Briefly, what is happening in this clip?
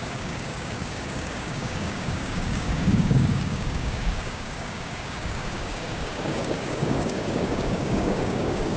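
Steady rain falling, with low rolls of thunder rumbling several times.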